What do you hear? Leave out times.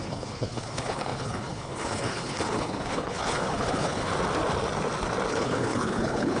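Skateboard wheels rolling over concrete, a steady rough rumble.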